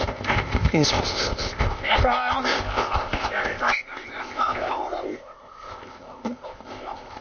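Men's voices over a referee's microphone, with rustling and knocks from movement and wind on the mic. The sound breaks off abruptly about three and a half seconds in, and quieter talk follows.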